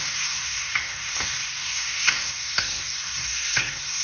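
Prawns sizzling in hot oil in a wok while a wooden spatula stir-fries them. The spatula scrapes and knocks against the wok every half second to a second over the steady sizzle.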